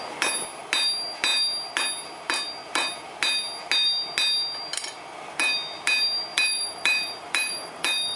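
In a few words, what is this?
hammer and anvil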